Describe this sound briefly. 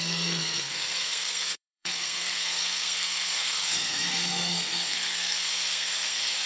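Handheld angle grinder with a cutting disc running and cutting into a ceramic tile to make a square notch.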